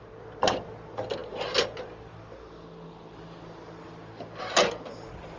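Sharp knocks and clunks of a wooden board being turned over and set on a band sawmill's bed, four in all, the loudest near the end, over a steady low hum.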